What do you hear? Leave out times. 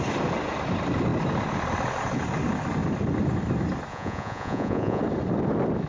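City bus diesel engines running as buses drive past, the first passing close by.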